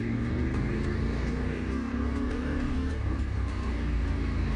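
KTM 790 Adventure's parallel-twin engine under way at low speed, its pitch rising gently over the first couple of seconds, easing briefly about three seconds in, then running steadily.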